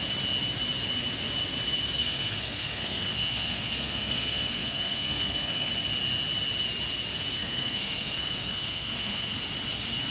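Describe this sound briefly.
Boeing 747-400's jet turbines running: a loud, steady whine of two high piercing tones over a rushing roar.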